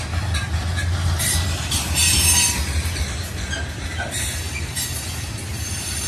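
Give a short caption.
Freight cars loaded with steel coils rolling past: a steady low rumble of wheels on rail.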